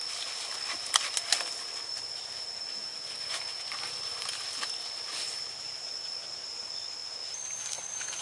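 Outdoor ambience: a steady high-pitched insect whine that steps up a little in pitch near the end, with a few light rustles and clicks as puppies are handled among dry leaves and brush.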